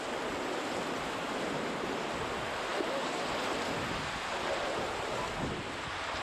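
Whitewater of a river rapid rushing and churning around an inflatable raft, with wind buffeting the microphone; a steady, dense rush of water noise.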